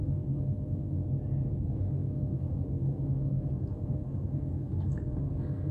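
Steady low background hum, with a few faint ticks about four and a half to five and a half seconds in.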